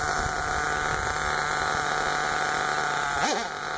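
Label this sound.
nitro RC engine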